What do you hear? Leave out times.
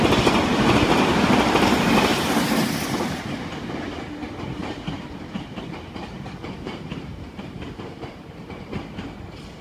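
Meitetsu 6800-series and 6500-series electric train passing at speed, its wheels clattering over the rail joints.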